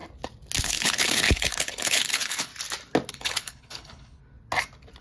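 Crinkly plastic wrapper of a Miniverse blind-ball capsule being torn off and crumpled for about two seconds, with two dull knocks near its start. Scattered clicks of hard plastic capsule parts follow.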